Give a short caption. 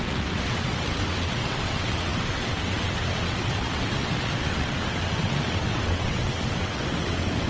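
Steady rushing noise of airflow and engine over a wing-mounted camera on a T-28 Trojan rolling down the runway after landing, an even roar with no distinct beats or tones.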